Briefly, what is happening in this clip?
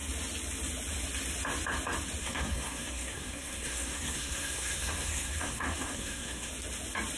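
Scrambled eggs with peppers sizzling in olive oil in a small frying pan.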